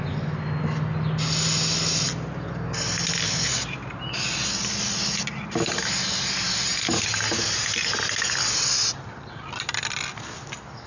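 Aerosol spray-paint can spraying in four bursts, the last and longest about three seconds, with a couple of light knocks in between.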